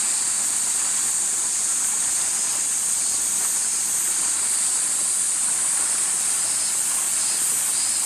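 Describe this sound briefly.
Cicadas droning in a steady, high-pitched summer chorus.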